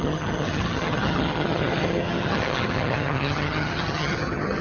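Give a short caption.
Police helicopter flying low overhead, its rotor and turbine noise loud and continuous, with a slowly shifting sweep in the sound as it passes.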